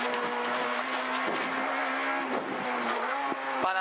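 A Peugeot 208 R2 rally car's 1.6-litre four-cylinder engine, heard from inside the cabin, running at steady high revs under load along with tyre and road noise. There are brief dips in engine note about one and a half and two and a half seconds in.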